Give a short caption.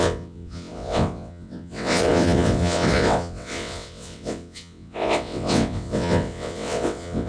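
Cardboard box being unpacked by hand: crumpled brown packing paper and box flaps rustling and crinkling in irregular bursts, with occasional sharp knocks as the contents are handled.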